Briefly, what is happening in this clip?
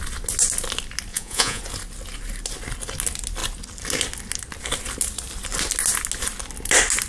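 Neon pink slime with small foam beads being stretched, squeezed and folded by hand, giving a dense crackling of fine sticky pops and clicks.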